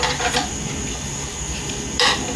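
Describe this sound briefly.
Screwdriver prying a snap ring out of a 545RFE transmission case: scattered metal clicks and clinks.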